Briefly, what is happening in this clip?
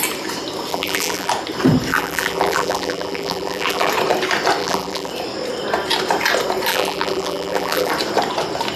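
Labrador retriever chewing and crunching pieces of carrot, a run of irregular crisp crunches.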